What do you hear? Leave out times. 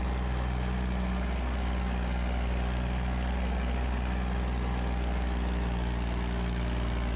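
Sonalika DI 35 diesel tractor engine running loud and steady under heavy load as it drags a disc harrow through the soil, pouring out black smoke.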